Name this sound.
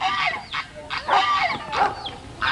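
goose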